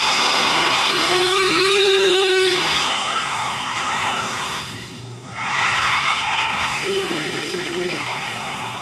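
Electric motors of a Huina 1583 RC wheel loader whining as it drives and works its bucket in a dirt pile. The pitch holds steady, then slides up and down, with a brief lull about halfway.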